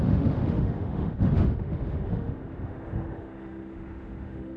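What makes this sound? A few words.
helicopter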